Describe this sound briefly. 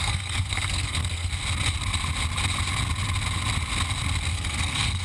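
Motorcycle engine running steadily at cruising speed, heard from a camera mounted on the bike, a constant low engine note under a steady rush of wind noise.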